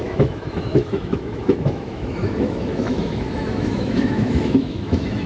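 Tungabhadra Express passenger coaches rolling into the station, wheels clattering over rail joints. Several sharp knocks come in the first two seconds over a steady low rumble.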